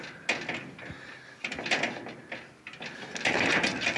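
Metal railing fence rattling and clanking as a person climbs over it and gets down, with several short knocks and a louder one about three and a half seconds in.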